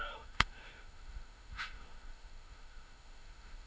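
Low wind rumble and water around a pedal catamaran, with a sharp click about half a second in and a softer click near two seconds.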